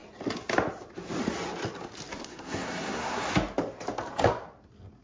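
A cardboard box being opened and handled, with plastic packaging rustling and crinkling as the contents are uncovered: a run of rustles and scrapes with a few sharp knocks, dying away about a second before the end.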